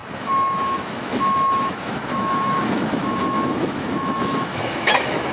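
Heavy semi-truck wrecker tow truck reversing, its backup alarm beeping at one pitch about once a second over the running diesel engine. The beeping stops near the end, around a short hiss.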